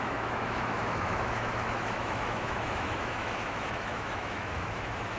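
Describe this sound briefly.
Steady rush of wind and water at the shore, with a low steady hum underneath.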